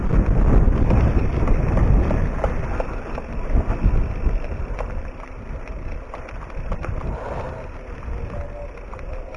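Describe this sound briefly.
Mountain bike riding a dry dirt singletrack, heard as a loud rumbling mix of wind and trail noise on the riding camera's microphone.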